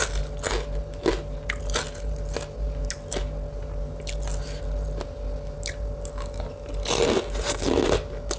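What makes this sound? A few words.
chewing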